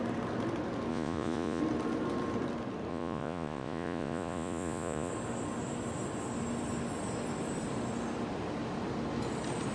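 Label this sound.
train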